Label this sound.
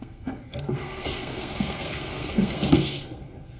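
water tap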